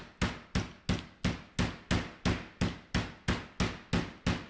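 Meat mallet pounding round steak through plastic wrap on a cutting board: a steady run of hard thuds, about three a second, flattening and tenderizing the meat.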